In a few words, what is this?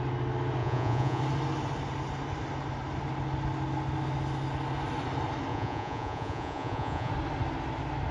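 diesel locomotive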